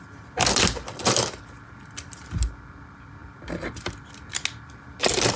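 Plastic gel pens and paper being handled on a desk: a few short clattering, rustling noises, the loudest about a second in and again near the end, with small ticks between.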